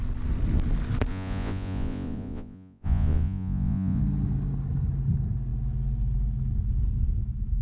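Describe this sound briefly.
A full-size SUV's engine running as it drives up a gravel road, with sharp clicks of stones under the tyres.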